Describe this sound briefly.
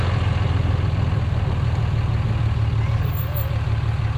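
Pickup truck driving with its engine droning steadily.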